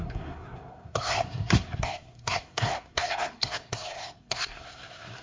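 Onion, garlic and jerk seasoning sizzling in a hot oiled wok while being stirred, with a quick run of about eight sharp scrapes, then steady sizzling near the end.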